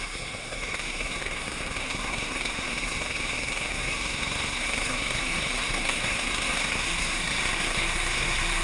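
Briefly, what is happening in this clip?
Racing kart's engine running hard under way, heard from the kart itself over a steady hiss of wind and spray off the wet track.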